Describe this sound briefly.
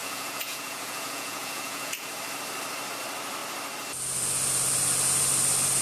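Engine running steadily on a transmission dyno, driving a Powerglide with a transbrake.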